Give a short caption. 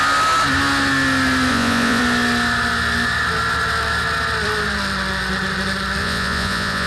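Motorcycle engine heard on board at speed, its revs falling and dipping as the rider brakes and shifts down for a slow corner.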